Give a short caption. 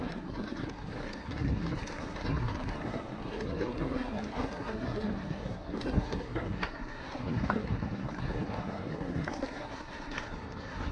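Wind buffeting the microphone with the rattle and crunch of a bike riding fast over a rough dirt trail, full of small knocks and bumps.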